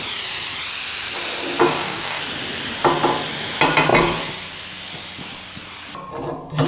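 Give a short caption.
Handheld plasma cutter cutting a steel bracket.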